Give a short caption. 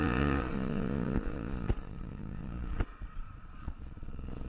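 Motocross bike engine revving up and easing off over and over as it rides the track, its pitch rising sharply several times.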